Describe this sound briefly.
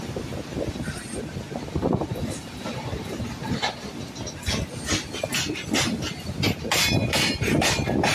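A goods train of open box wagons passing close on the adjacent track, heard from the open door of a moving passenger train.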